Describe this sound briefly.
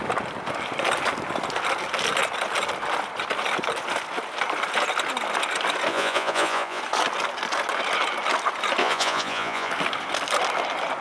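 Manual wheelchair wheels and footsteps crunching over loose gravel as the chair is pushed along: a steady crunching full of small clicks of shifting stones.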